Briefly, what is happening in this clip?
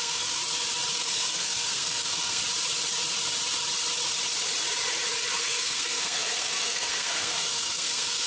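Belt grinder running with a steady whine as its abrasive belt grinds the bevel of a steel knife blade held freehand against the platen, a continuous hissing rasp that shifts a little between passes.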